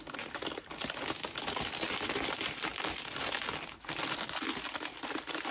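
Plastic postal mailer bag crinkling and rustling, irregular and continuous, as it is handled and a knitted plush jumpsuit is packed into it.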